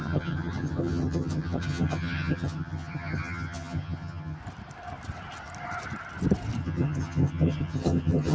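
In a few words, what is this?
wind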